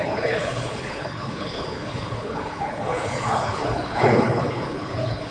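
Rotary kiln turning on its support rollers: a steady noise of the steel shell and tyre rolling on steel rollers, swelling louder about four seconds in.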